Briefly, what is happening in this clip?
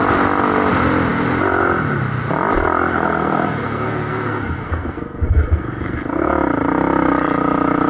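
Onboard sound of a motocross bike's engine racing on a dirt track, revving hard and backing off again and again through the corners and straights. A few sharp knocks come from the bike over the rough ground.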